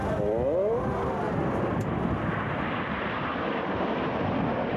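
Jet noise from the Red Arrows' nine BAE Hawk T1 jets (Rolls-Royce Adour turbofans) flying past in formation: a steady rushing sound that builds about two seconds in and holds. A voice over the loudspeaker is heard briefly at the start.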